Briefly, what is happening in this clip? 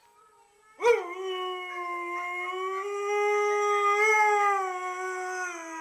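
Siberian Husky howling: about five long, drawn-out howls with short pauses between them. The later howls waver quickly up and down in pitch.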